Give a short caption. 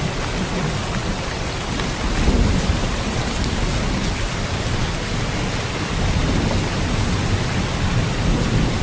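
Steady heavy rain with low rolling thunder.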